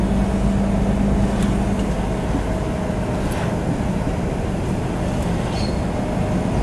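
Car driving slowly, with steady engine and road noise heard from inside the car. A low engine hum drops away about two seconds in and returns near the end.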